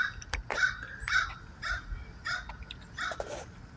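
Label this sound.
bird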